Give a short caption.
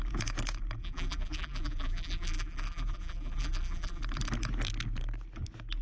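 Mountain bike riding over a dirt singletrack, heard from a mounted camera: a steady wind rumble on the microphone with tyre noise and constant rattling and clicking of the bike over roots and rocks.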